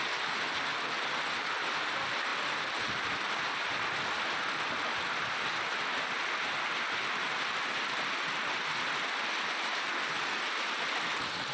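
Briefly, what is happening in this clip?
Heavy hail and rain driven by strong gusting wind: a steady, dense rushing downpour.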